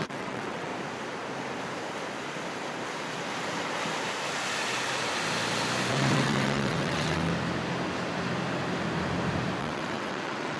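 Surf washing ashore with a steady rush of water and wind. From about five seconds in, the engine of a four-wheel-drive Jeep driving through shallow creek water joins it for a few seconds, then fades.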